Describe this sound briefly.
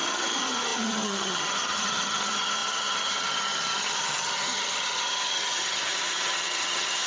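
Hercus PC200 CNC lathe running under Mach3 control, turning a shoulder on 12 mm aluminium bar: a steady machine whine made of many tones.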